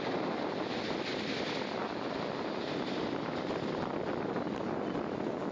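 Sea surf breaking and washing up a shingle beach, foam hissing over the pebbles, with wind on the microphone.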